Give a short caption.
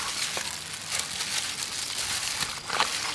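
Pork ribs being mixed and squeezed by gloved hands in a thick chili marinade in an aluminium bowl: irregular squishing with sharp clicks and smacks.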